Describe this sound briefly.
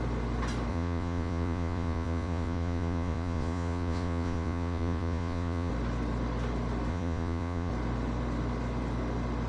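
Steady low hum of a running machine such as a fan or air conditioner.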